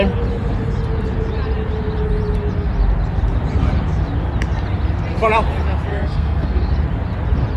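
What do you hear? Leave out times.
Open-air ballpark ambience: distant voices calling out across the field over a low steady rumble, with a few sharp claps.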